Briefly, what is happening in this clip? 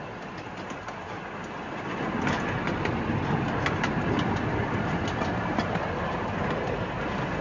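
Ride-on miniature railway train running, heard from an open passenger car.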